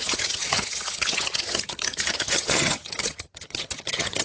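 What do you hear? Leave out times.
A toy's packaging wrapper being crinkled and torn open by hand.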